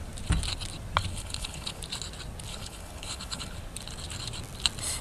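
A run of quick, irregular scratching and scraping strokes, with a few sharper clicks among them.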